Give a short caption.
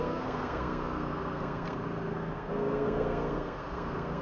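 A vehicle's engine being driven hard: the revs climb and fall again and again, with brief breaks where gears change, over a steady rush of road noise.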